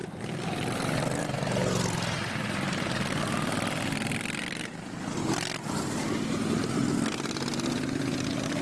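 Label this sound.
lawn tractor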